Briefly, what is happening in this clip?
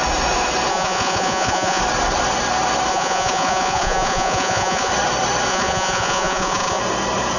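Bandsaw running steadily while resawing a board about eight inches wide, the blade cutting along the length of the board; a constant hum with a steady whine over a noisy hiss.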